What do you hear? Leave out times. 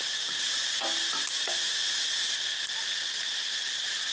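Snails and shrimp simmering in a wok over a steady chirring of insects.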